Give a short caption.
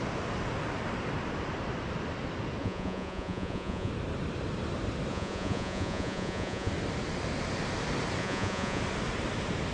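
Steady rushing noise of wind buffeting the microphone of a camera moving along an open beach, mixed with surf, with no clear engine tone.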